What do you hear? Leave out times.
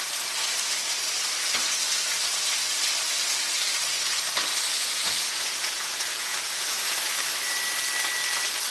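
Slices of Canadian bacon sizzling on a hot electric skillet.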